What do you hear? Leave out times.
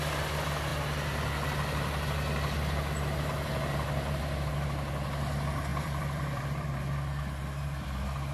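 Heavy diesel engine of earthmoving machinery running steadily at low, even revs.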